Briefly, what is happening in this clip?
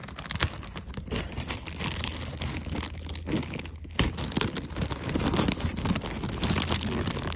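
Packaging being opened by hand.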